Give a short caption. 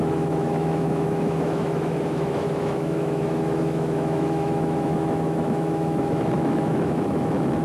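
Motorboat engine running steadily at speed, a constant drone over a rush of noise, heard from on board the boat.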